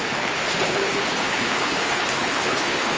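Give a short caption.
Heavy monsoon rain pouring down, a steady dense hiss.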